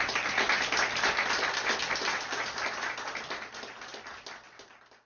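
Audience applauding, many hands clapping, slowly thinning out and then cutting off abruptly about five seconds in.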